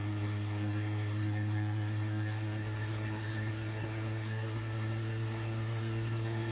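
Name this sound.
centrifuge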